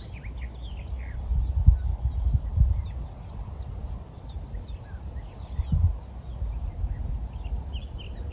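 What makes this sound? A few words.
birdsong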